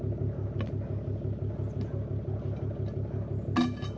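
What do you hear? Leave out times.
An engine idling steadily with an even pulsing throb.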